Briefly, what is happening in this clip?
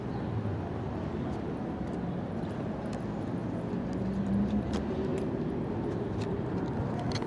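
City street noise: a steady rumble of traffic.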